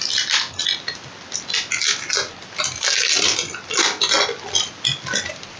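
Trading card pack being worked open by hand: irregular crinkling and crackling of its wrapper, densest about three seconds in.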